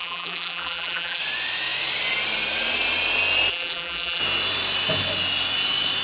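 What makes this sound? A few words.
RC helicopter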